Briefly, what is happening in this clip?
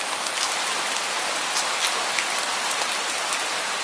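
Steady rain: an even hiss with many separate drops ticking through it.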